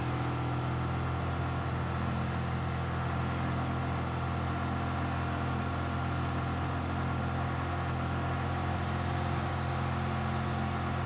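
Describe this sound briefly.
Motorcycle engine running at a steady cruising speed, with constant road and wind noise.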